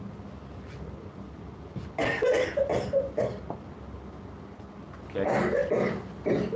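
A person coughing in two short fits of several coughs each, the first about two seconds in and the second about five and a half seconds in.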